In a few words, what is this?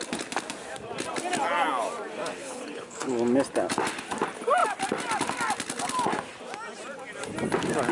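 paintball marker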